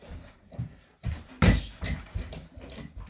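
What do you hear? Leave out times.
Punches landing on a free-standing reflex bag, a punching ball on a pole with a weighted base, in a quick irregular run of thuds.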